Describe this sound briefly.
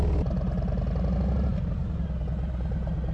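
Harley-Davidson Road Glide Special's Milwaukee-Eight 114 V-twin breathing through Tab Performance Zombie straight-through slip-on mufflers.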